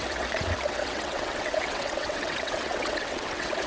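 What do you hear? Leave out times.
Creek water running steadily, a continuous trickling wash.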